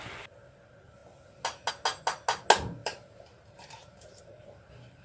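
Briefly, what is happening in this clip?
A fork clicking against a plastic bowl in the kitchen: a quick run of about seven sharp clicks, a few fainter ones.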